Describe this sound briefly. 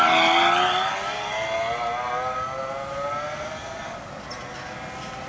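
A recorded Lamborghini engine sound played through an electric motorcycle's add-on speaker: the engine note climbs steadily in pitch like a long hard acceleration.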